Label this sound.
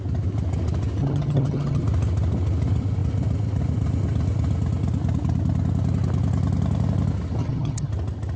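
motorcycle engine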